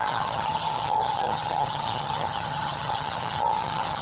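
A dog barking a few times, short sharp barks with the loudest about a second in and another near the end, over a steady low background noise.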